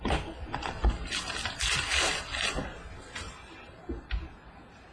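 Football trading cards being flipped and slid through the hands one after another: a quick run of sharp clicks and swishes, busiest in the first three seconds, then fewer and fainter.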